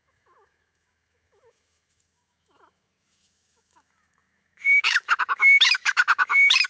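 Grey francolin calling: a few faint single notes, then, about four and a half seconds in, a loud run of repeated phrases. Each phrase is a short held whistle followed by a rapid string of sharper notes, about four phrases in a row.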